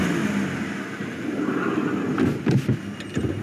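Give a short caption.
A car engine starts and runs.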